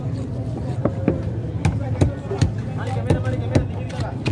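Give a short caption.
A heavy machete-style cleaver chopping through tuna flesh and bone on a wooden chopping block: a string of sharp, irregular chops. Background chatter and a low steady hum run underneath.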